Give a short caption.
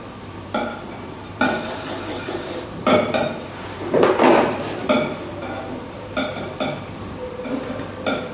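Painting tools being handled on an oil painter's worktable: irregular clinks and taps of brushes, palette knife and jars being picked up and set down.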